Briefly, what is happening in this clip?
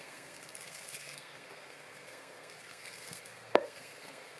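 Thick cassava mixture being scraped from a bowl into a greased metal cake tin.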